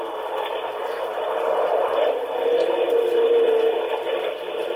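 Muffled, narrow-band radio-like sound from the squad car's dashcam microphone: indistinct voices under a steady hiss, with no words coming through.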